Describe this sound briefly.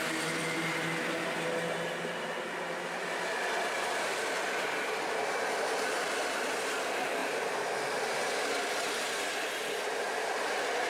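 PKP Intercity passenger coaches rolling past at speed, close by: a loud, steady rush of wheels on rail.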